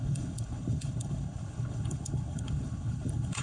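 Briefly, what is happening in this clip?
Wood fire burning in a fireplace: scattered crackles over a steady low rumble.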